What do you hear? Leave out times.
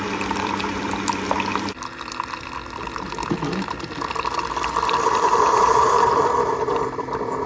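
Keurig single-serve coffee maker brewing.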